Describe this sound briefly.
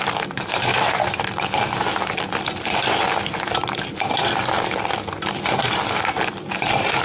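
Steel spoon stirring and scraping around a stainless steel pot in irregular strokes, turning fried gavvalu through sticky jaggery syrup to coat them.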